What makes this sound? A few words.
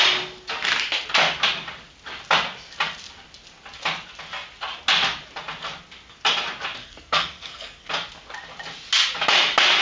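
hammer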